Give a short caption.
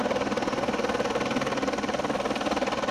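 Helicopter flying slowly low overhead: a loud, steady rotor and engine noise with a fast, even rotor chop.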